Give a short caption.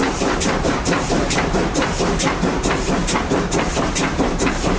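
Baldwin 2-8-2 steam locomotive working up a 1 in 40 grade, heard close at the driving wheels.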